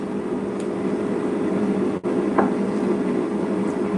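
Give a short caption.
A metal spoon and glassware clinking against a glass mixing bowl while pancake batter ingredients are mixed by hand.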